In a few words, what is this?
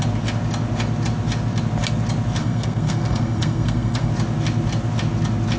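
oven timer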